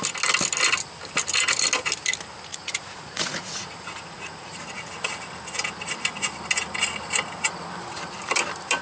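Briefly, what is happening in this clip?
Hand tools working on the steering rack mounting bolts under a car: a socket wrench clicking and metal clinking against metal in irregular sharp clicks and rattles.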